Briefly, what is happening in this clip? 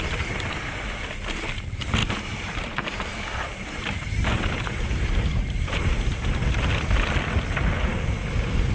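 Mountain bike ridden fast down dirt singletrack: steady wind rush on the action-camera microphone with tyres rolling on dirt and the bike rattling, dropping out briefly a few times.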